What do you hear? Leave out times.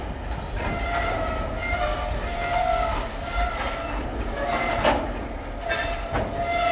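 Cars of a slow-moving freight train rolling past, their wheels squealing in several wavering high tones, with a few sharp clanks and a steady low rumble.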